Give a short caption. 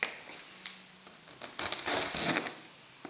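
Knife blade slitting the packing tape on a cardboard box: irregular bursts of scraping and rasping against the cardboard.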